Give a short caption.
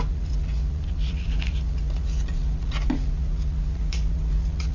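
Laser-cut plywood puzzle pieces being handled and fitted together: a few sharp light clicks and taps.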